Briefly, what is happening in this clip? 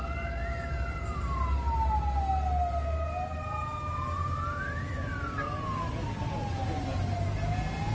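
Low engine rumble.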